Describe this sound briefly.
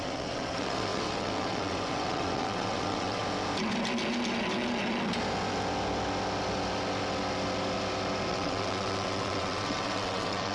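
Charcoal briquette extruder running steadily, its motor and chain drive making a constant mechanical hum with several steady tones.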